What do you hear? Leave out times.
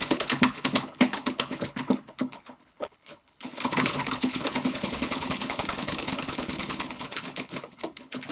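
Black-capped lory bathing in a plastic water dish.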